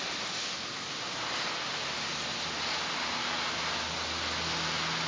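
High-pressure water spray hissing steadily as it is played over a dirt bike, with a steady low hum underneath.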